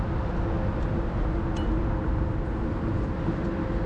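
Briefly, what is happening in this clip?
Varla Eagle One electric scooter under way: steady wind and road rumble on the rider's microphone, with a constant even whine from the scooter's motors running through it.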